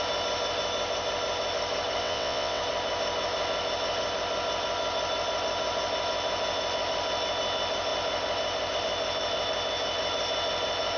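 Diesel-electric locomotive, a Norfolk Southern SD70ACU with a 16-cylinder EMD 710 two-stroke engine, running steadily close by: a high steady whine over a low, even engine beat, with no change in revs.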